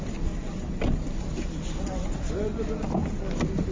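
Two sharp knocks, a loud one about a second in and a smaller one near the end, as a car's open door and interior are handled, with faint voices behind.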